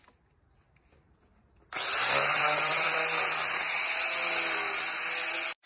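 Angle grinder with a rotary wood-carving attachment starting up about two seconds in and cutting into cedar: a loud steady whine whose pitch wavers as the cutter bites. It cuts out for an instant near the end and comes straight back.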